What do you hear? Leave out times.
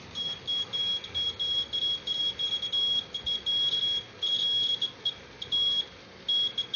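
Piezo buzzer of a homemade earthquake detector beeping in irregular short and longer bursts as the base is shaken. The bursts come as the swinging pendulum contact makes and breaks, signalling the simulated tremor.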